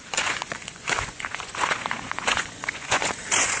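Footsteps of a person walking across mown grass, soft and irregular.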